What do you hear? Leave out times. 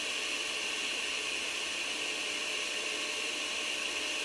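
Electric countertop blender running steadily, its motor whirring as it purées a small batch of nettle pesto in a large jar.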